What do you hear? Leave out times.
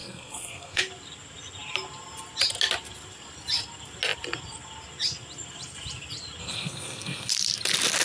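Scattered clinks and knocks of metal and plastic bicycle parts being handled and put down on a stone tile floor.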